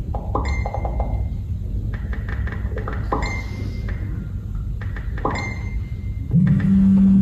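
Three short high pings, about a second, three and a half and nearly five and a half seconds in, typical of message notifications on a mobile phone. Near the end comes a louder low steady buzz that stops abruptly.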